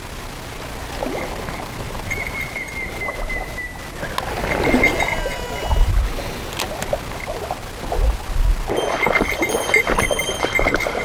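Handling of a baitcasting rod and reel over a quiet, steady background: two sharp clicks a few seconds apart, then a run of small ticks and rattles near the end.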